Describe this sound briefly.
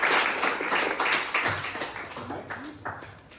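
Small audience applauding.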